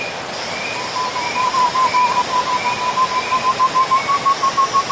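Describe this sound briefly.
Uru (spot-winged wood-quail) rolling call.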